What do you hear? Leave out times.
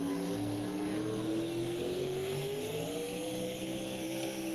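Competition pulling tractor's engine at high revs, pulling a weight-transfer sled down a dirt track.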